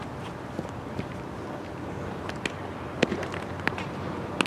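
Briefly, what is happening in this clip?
Scattered sharp pops of baseballs smacking into leather gloves, about a dozen, irregularly spaced. They sit over a steady open-air ballpark background with faint distant voices.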